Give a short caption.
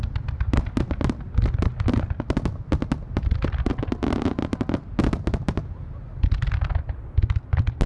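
Starmine fireworks barrage.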